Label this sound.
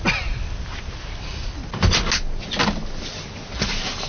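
knocks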